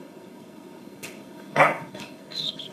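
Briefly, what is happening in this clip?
Puppies play-fighting.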